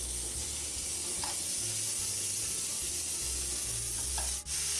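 Beef steaks frying in hot oil in a ridged grill pan, a steady sizzle as the seasoned pieces are laid in with tongs, with a momentary dropout near the end.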